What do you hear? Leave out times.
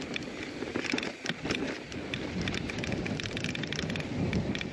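Mountain bike riding down a rocky trail: tyres crunching over rock and gravel, with the bike clattering and ticking throughout.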